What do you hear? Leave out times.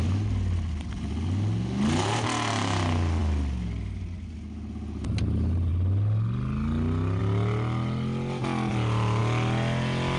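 Carbureted 4.8-litre Chevy V8 with headers in a 1999 Chevrolet S10, heard from inside the cab as the truck accelerates through the gears of its four-speed manual. The revs climb and drop at each shift a few times.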